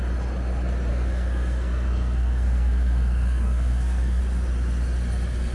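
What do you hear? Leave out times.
Low, steady rumble of wind on the microphone of a moving bicycle, with road traffic beneath it.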